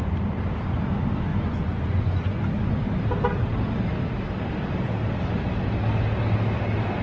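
Steady vehicle and traffic noise in an open parking lot, with a constant low engine-like hum and a brief faint tone about three seconds in.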